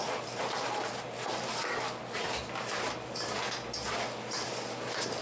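A spoon stirring puffed rice cereal coated in a sticky peanut butter and maple syrup mix in a stainless steel mixing bowl: irregular scraping and clicking strokes against the metal.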